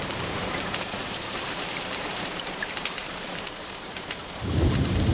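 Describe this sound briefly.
Heavy rain falling steadily in a thunderstorm, with three long, low rolls of thunder.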